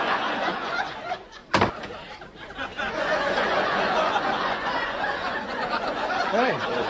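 Sitcom studio audience laughing continuously, with one sharp knock about one and a half seconds in.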